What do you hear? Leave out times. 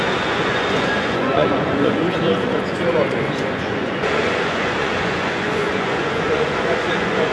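Railway station ambience.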